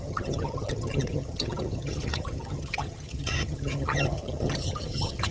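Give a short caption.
Water lapping and trickling at a wooden dock, with many small scattered splashes and clicks over a steady low rumble.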